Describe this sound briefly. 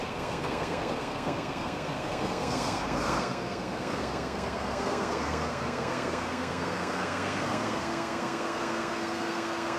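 Empty vertical feed mixer wagon driven by a tractor's PTO, its screw auger turning over on a test run to check that nothing rubs.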